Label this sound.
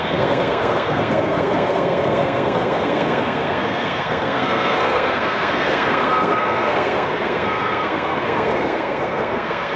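jet airliner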